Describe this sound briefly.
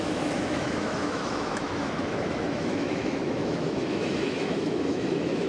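Passing train of heritage railtour coaches running through a station at speed.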